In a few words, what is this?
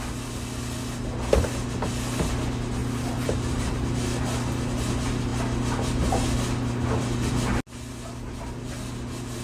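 stand mixer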